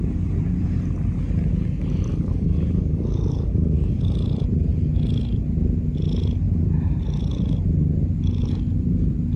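Domestic cat purring steadily, close to the microphone, with a faint breathy hiss recurring about once a second.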